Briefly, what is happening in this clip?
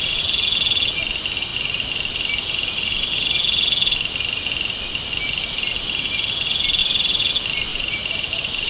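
Chorus of crickets and other singing insects: several high-pitched trills and chirps overlap.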